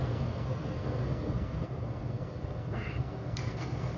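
Steady low drone of a ship's machinery, with a splash about three and a half seconds in as a large fish drops back into the sea.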